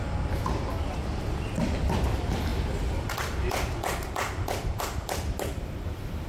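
A tennis ball bounced on the court about eight times in quick succession, roughly three bounces a second, the usual bouncing before a serve. A steady low rumble lies underneath.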